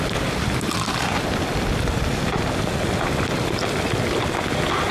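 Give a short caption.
Wood campfire crackling: irregular sharp pops and snaps over a steady low hiss.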